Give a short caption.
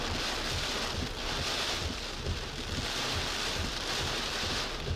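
Hurricane wind and heavy rain, gusts swelling and easing, with wind buffeting the microphone as a steady low rumble.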